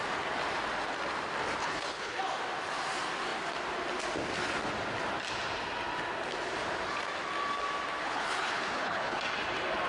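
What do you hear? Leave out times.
Live ice hockey play: sharp clacks and knocks of sticks on the puck and of the puck against the boards, scattered irregularly.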